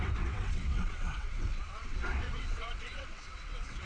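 Raft paddles dipping and splashing in river water, irregularly, over a steady deep rumble of wind buffeting the microphone, with faint voices.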